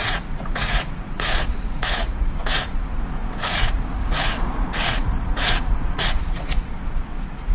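Hand-sanding a small resin model part: regular back-and-forth scraping strokes, about two a second, that ease off about six and a half seconds in and start again near the end.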